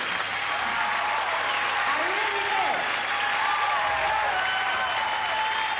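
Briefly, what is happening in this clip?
Large concert audience applauding steadily, with voices calling out over the clapping.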